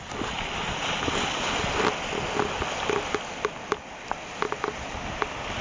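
Shallow water washing and splashing around a rocky shoreline as a plastic sit-on-top kayak is pushed out by hand through small waves. A scatter of light clicks and knocks sounds over the wash from about one and a half seconds in.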